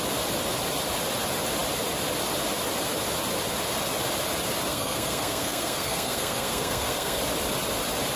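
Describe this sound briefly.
Waterfall and stream water rushing steadily over rock ledges and into a pool, a constant even wash of sound with no breaks.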